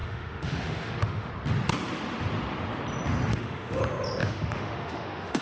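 A basketball dribbled on a hardwood gym floor: several sharp bounces at uneven intervals.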